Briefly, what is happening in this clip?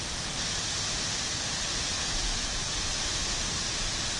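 Waterfall roaring: a steady, loud rush of falling water.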